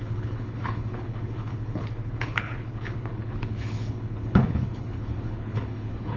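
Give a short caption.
Metal lockers and doors being handled, with scattered clicks and knocks.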